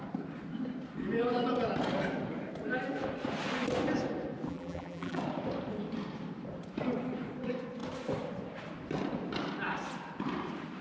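Soft tennis rally in a large indoor hall: rackets strike the soft rubber ball in several sharp pops about one and a half to two seconds apart, the loudest about three and a half seconds in. Players' voices call out between the shots.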